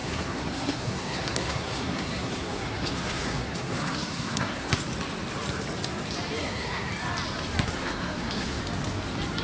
四維公園, Banqiao Dist., New Taipei City - Playground
Many people around the playground
Sony Hi-MD MZ-RH1 +Sony ECM-MS907